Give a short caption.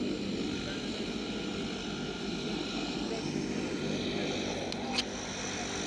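Propeller aircraft engines running steadily.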